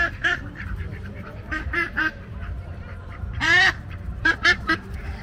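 Domestic ducks quacking: short quacks in quick runs of two or three, with one longer, louder quack a little past the middle.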